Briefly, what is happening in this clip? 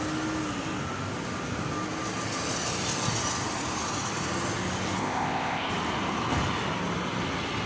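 A low-flying airplane passing overhead: a steady engine noise that grows steadily louder.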